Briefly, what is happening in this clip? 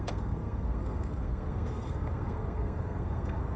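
Soft mouth sounds of people eating chicken feet by hand: a few faint clicks and smacks of chewing and sucking. Under them runs a steady low background rumble.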